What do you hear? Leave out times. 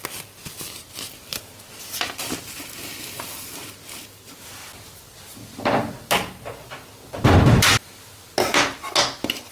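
Snap-off utility knife cutting through the stitching of an old leather wallet, in scattered sharp snips, with the fabric lining and leather being pulled apart and handled.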